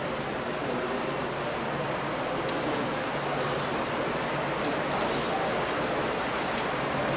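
Steady, fairly loud hiss of background noise through an open microphone, with a faint low hum underneath. A brief higher hiss comes about five and a half seconds in.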